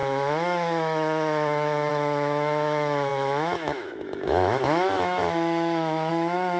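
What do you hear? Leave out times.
Vintage Husqvarna two-stroke chainsaw running at high revs and cutting through a log, its pitch wavering as the chain loads up in the wood.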